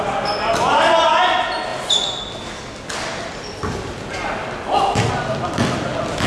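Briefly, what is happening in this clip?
A basketball being dribbled, its bounces echoing in a large gym, with a few short high sneaker squeaks and players' voices calling out.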